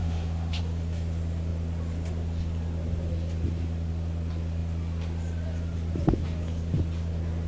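A steady low hum, with a single sharp knock about six seconds in.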